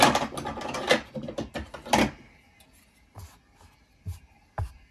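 Clicks and scrapes of a small folding knife being handled and pried apart with a plastic pry tool, with a run of sharp clicks in the first couple of seconds and then a few faint taps.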